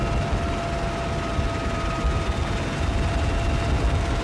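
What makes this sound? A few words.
minigun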